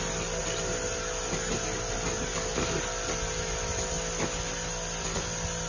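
Continuous fiber laser cleaning machine working over a 1958 Cadillac 365 V8 cast-iron engine block: a steady machine hum and hiss with occasional faint crackles as the beam burns oil and grime off the metal.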